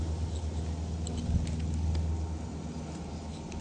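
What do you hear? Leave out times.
Low rumble of wind buffeting the microphone, with scattered faint clicks from a baitcasting reel being handled and turned while a backlash (bird's nest) is picked out of the line.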